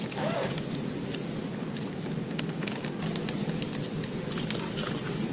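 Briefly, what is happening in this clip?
Pink paper rustling and crinkling in the hands as it is folded and creased into an origami flower petal, with scattered faint crackles of the paper over a steady low room hum.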